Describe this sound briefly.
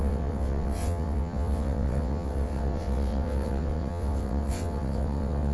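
Cabin noise inside a ZIU-682G trolleybus on the move: a steady low rumble from the running gear and body.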